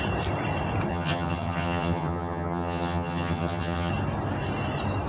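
Outdoor summer ambience: a steady low background rumble, with small birds chirping on and off through the middle and a thin, steady, high insect-like whine. Two sharp ticks come in the first second or so.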